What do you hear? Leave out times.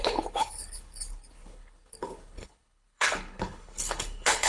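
A spoon clinking against a ceramic dish as salt is spooned into spiced yogurt, mixed with the chink of glass bangles on the moving wrist.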